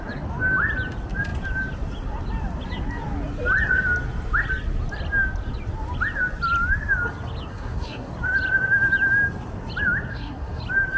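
A series of short, clear whistled notes, several sliding up and then held briefly, with one longer held note about eight and a half seconds in, over a steady low background rumble.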